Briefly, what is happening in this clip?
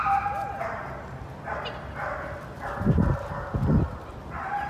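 Dogs barking and yelping again and again, several calls overlapping.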